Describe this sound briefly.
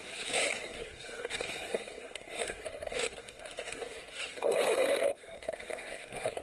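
Footsteps crunching through dry leaf litter and brushing past brush as a player moves through the woods.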